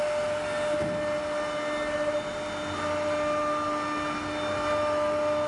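Three-spindle CNC wood router running: a steady spindle whine over the noise of the router bit cutting into a curved wooden workpiece.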